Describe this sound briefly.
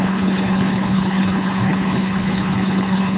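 Detroit Diesel Series 60 inline-six turbo diesel of a fire truck running steadily at idle: an even, unchanging hum with one strong low tone.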